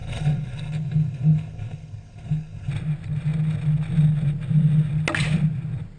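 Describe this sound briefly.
AK-47 and AR-15 rifles firing single shots at irregular intervals, about eleven in all.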